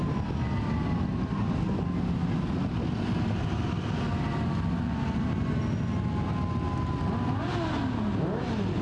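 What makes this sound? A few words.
motorcycle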